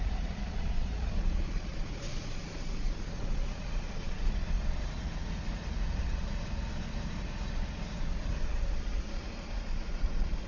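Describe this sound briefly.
Kirloskar (KOEL) 82.5 kVA silent diesel generator running steadily with a deep hum, under electrical load from a water-bucket load bank.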